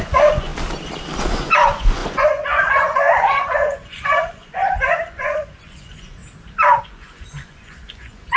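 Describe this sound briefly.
A pack of rabbit hounds baying and barking on a rabbit's track (running a race), many voices at once.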